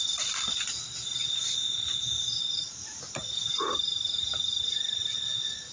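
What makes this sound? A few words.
crickets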